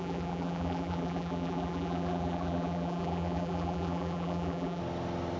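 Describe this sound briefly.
Piper PA-28-161's four-cylinder Lycoming O-320 engine and propeller running steadily in flight, a constant unchanging drone heard inside the cabin.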